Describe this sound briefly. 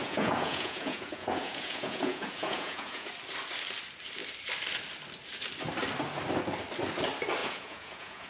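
Honeycomb kraft paper packing rustling and crinkling as glass storage jars are unwrapped, with clinks of glass on glass and on the tabletop.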